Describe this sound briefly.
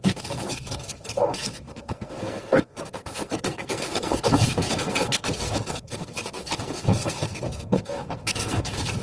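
Steel trowel scraping and smoothing the surface of a freshly laid cement floor in repeated strokes.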